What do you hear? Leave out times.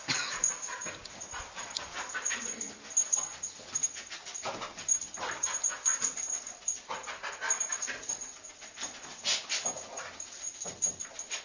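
Springer spaniel cadaver dog whining, yipping and barking amid many short clicks and taps.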